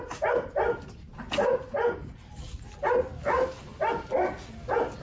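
Hungry Rottweiler puppies yapping: a run of short, high barks, about two or three a second, with a brief pause partway through.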